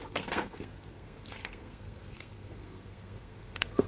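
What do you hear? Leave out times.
Cardboard and paper packaging of a MacBook Air box being handled: scattered light clicks and taps.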